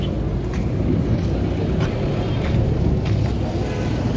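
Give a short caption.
Busy street ambience: a steady low rumble of vehicle engines, with the chatter of passers-by and a few sharp clicks and knocks.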